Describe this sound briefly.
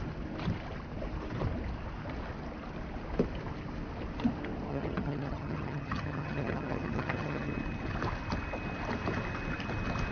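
Wind buffeting the microphone over small waves lapping against a boat's hull, with a few sharp knocks.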